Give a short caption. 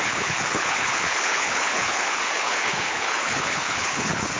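Sea surf washing onto a beach, with wind rumbling on the microphone.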